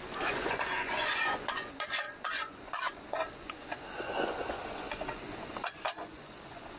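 Metal spoon scraping and clinking against a stainless steel mess tin as the last of a tomato soup is scooped out and eaten, in an irregular run of scrapes and sharp clinks.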